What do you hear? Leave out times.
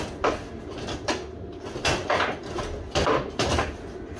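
Table football game in play: the ball and the rods' players striking each other and the table walls in irregular sharp knocks and clacks, with brief lulls between rallies.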